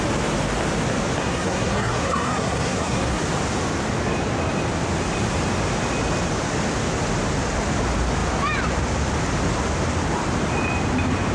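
Steady rushing noise of street traffic with wind buffeting the camcorder microphone, and a few faint distant voices now and then.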